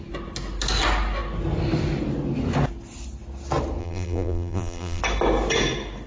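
Kitchen handling sounds: cutlery clinking in a drawer, a fork set down on a ceramic plate, and a plastic container of muesli knocked down against the plate, heard as a handful of separate clinks and knocks.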